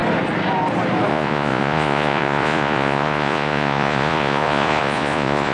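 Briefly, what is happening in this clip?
A formation of Chinook tandem-rotor helicopters passing overhead together, making a dense, steady rotor and engine drone. Voices are heard over it.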